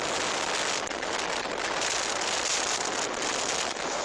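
Loud, steady rushing of strong wind and rough sea, with the wind buffeting the phone's microphone.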